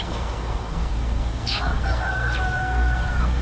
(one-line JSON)
{"title": "Αντίγονος, Ελλάδα - Sonic enviroment", "date": "2021-10-15 23:45:00", "description": "Record by: Alexandros Hadjitimotheou", "latitude": "40.64", "longitude": "21.76", "altitude": "564", "timezone": "Europe/Athens"}